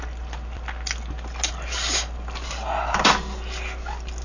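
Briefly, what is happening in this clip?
Close-miked chewing and mouth sounds of a person eating kimchi fried rice, with a few sharp clicks of a plastic spoon against the frying pan and a steady low electrical hum underneath.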